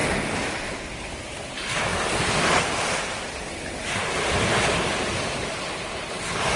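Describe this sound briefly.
Ocean surf breaking and washing up a sandy beach.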